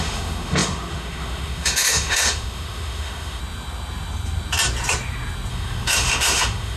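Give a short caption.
Hunter Original ceiling fan with a PSC motor, running with a steady low hum. Several sharp clicks break in, some in quick pairs.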